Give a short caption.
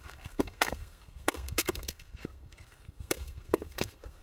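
Fiskars splitting axe chopping firewood into smaller splits on a stump chopping block.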